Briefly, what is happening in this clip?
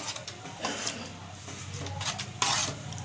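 A steel spoon stirs a thick curry in an aluminium pot, making several wet scraping swishes.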